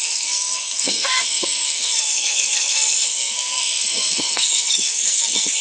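Small high-speed rotary tool with a polishing wheel running against a sunglass lens: a steady high whine whose pitch sags briefly at the start, with a few light ticks as the wheel touches the lens. It cuts off abruptly shortly before the end.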